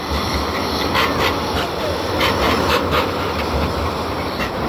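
Bombardier Flexity 2 tram running past on street track, with wind buffeting the microphone. Several short sharp sounds come over it between about one and three seconds in.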